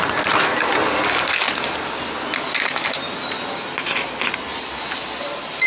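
Small plastic clicks and handling rustle as a relay is turned in the fingers, then two short high beeps near the end from a multimeter's continuity tester as the probes touch the relay's pins. The beeping shows continuity across the relay's contacts, which are closed at rest.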